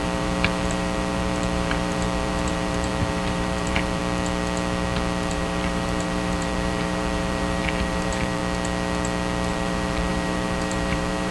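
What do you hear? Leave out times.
Steady electrical mains hum with many overtones, picked up by the recording microphone, with a few faint clicks scattered through it.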